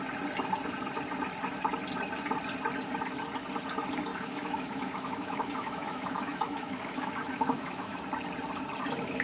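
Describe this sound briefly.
Water running steadily from a tap into a sink, with small scattered splashes and clicks.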